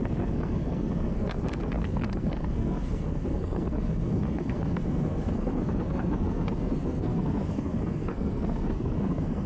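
Wind buffeting the microphone over the steady low rumble of a slowly moving vehicle, with many scattered light clicks and rattles.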